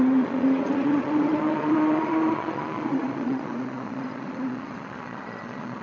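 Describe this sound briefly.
A go-kart engine under throttle.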